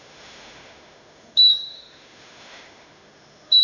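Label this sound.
whistle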